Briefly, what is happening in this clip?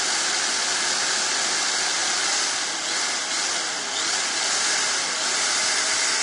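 Defort DID-501-B 500 W impact drill running free with no load, its motor whining steadily.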